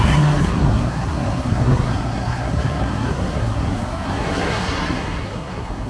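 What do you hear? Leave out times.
Engine of the vehicle carrying the camera running as it drives along a narrow road, with wind noise.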